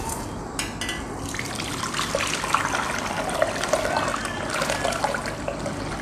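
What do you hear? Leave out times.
Juice poured from a steel bowl through a metal sieve into a glass bowl, trickling and splashing steadily.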